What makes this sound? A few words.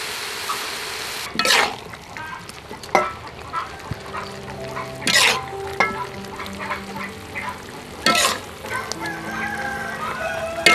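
wok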